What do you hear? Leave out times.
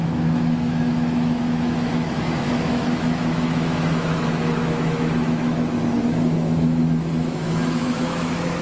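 Diesel train engine running with a steady low drone.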